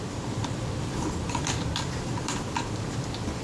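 Small, sharp clicks and taps of metal as fingers handle a Kodak Retina IIIC camera and work at its lens front. The clicks are scattered and irregular, most in the second half.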